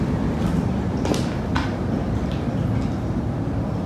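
A few light, sharp ticks and taps over faint room tone, the clearest two about one and a half seconds in, less than half a second apart.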